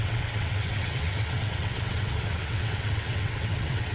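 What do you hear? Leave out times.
BNSF diesel-electric freight locomotives running as the train passes, a steady low engine drone under a hiss of wheel and rail noise.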